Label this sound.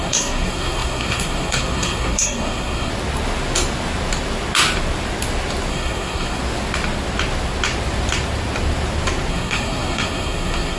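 clamp hardware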